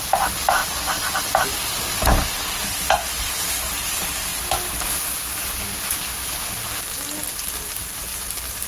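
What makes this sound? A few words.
stir-frying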